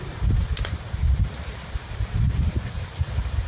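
Footsteps and rustling through long grass, with uneven low rumbling and a single sharp click about half a second in.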